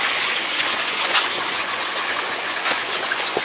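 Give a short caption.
Small woodland stream trickling: a soft, steady hiss of running water. A few short ticks stand out over it.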